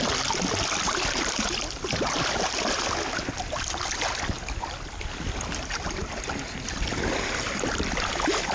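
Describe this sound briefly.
A hooked walleye thrashing and splashing at the water's surface as it is reeled in close.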